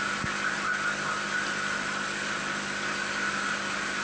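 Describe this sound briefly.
Aquarium air pump humming steadily, with air bubbling from an airstone in the tank.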